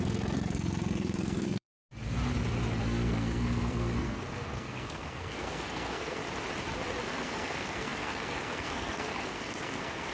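An off-road 4x4's engine running steadily. It breaks off sharply about one and a half seconds in, comes back for a couple of seconds, then gives way to a steady hiss of heavy rain.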